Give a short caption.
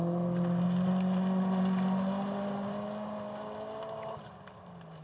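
Rally cars driving flat out on a gravel stage, three in turn with a cut between each. Each engine's note climbs hard and drops in steps at the gear changes as the car comes toward and past.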